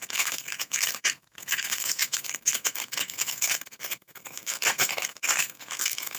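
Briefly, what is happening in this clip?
Thin plastic of a green 7 Up mini bottle crinkling and crackling as it is squeezed, bent and folded by hand, in a steady run of small crackles with brief pauses.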